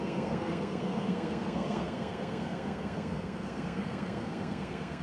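Jet engines of a Boeing 737 airliner on final approach with landing gear down, a steady low drone heard from the ground.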